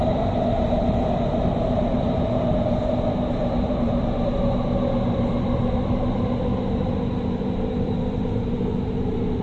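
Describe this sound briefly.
Doha Metro train running through a tunnel, heard from inside the passenger car: a steady rumble of wheels on rail.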